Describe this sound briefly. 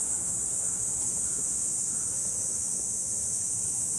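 Cicadas chorusing in summer heat: a loud, steady, unbroken high-pitched drone, over a faint low hum.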